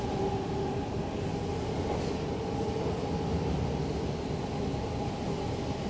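Metro train running at speed, heard inside the carriage: a steady rolling rumble with a constant motor hum on top.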